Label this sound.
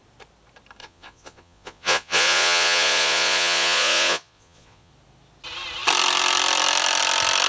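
power tools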